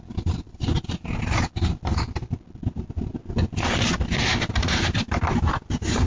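Paper sketchbook pages being handled and turned, with a louder stretch of rustling and scraping about three and a half seconds in.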